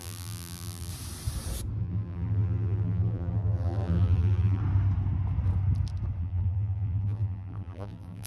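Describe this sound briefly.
Air-fed gravity spray gun hissing as it sprays clear coat, the trigger held for long passes with several short breaks between them.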